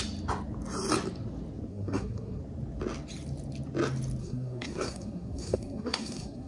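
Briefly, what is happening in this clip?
A person chewing and biting food, with sharp crunches at irregular intervals.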